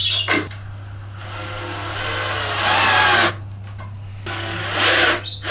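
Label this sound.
cordless screwdriver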